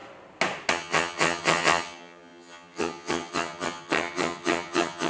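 Hammer tapping rapidly on a car's sheet-metal body panel, about four strikes a second, each with a short ringing tail. The tapping stops for about a second midway through, then starts again at the same pace.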